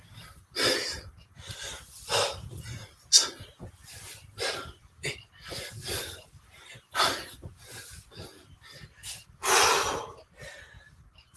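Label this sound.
breathing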